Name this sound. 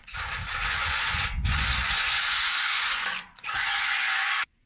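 drill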